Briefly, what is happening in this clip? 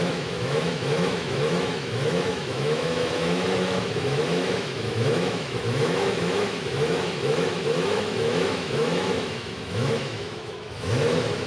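Ferrari 126C4's 1.5-litre twin-turbo V6 running, blipped again and again with short rising revs.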